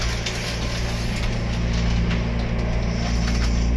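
Meitetsu 9500 series electric train running, heard from inside the car behind the cab: a steady low motor hum under an even rumble, with a few faint clicks, growing slightly louder.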